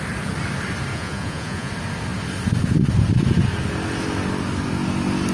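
Low, steady rumbling background noise, with a cluster of louder low thumps about two and a half seconds in and a faint steady hum in the last two seconds.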